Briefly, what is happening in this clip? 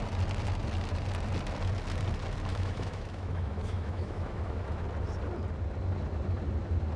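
Heavy rain and wet-road spray heard inside a moving car's cabin: a steady hiss of water over a low road and engine drone.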